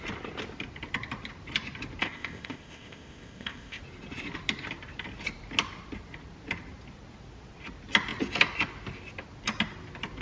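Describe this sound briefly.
Scattered plastic clicks, taps and rustling as a car's dashboard trim panel is handled and worked into place in the dash, with a few sharper clicks among them.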